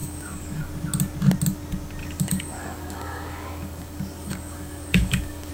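Computer keyboard keystrokes and mouse clicks, scattered and irregular, over a steady low hum.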